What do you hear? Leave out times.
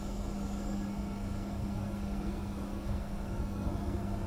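Inside an electric multiple unit carriage, Queensland Rail's EMU01: a steady electrical hum over a low running rumble.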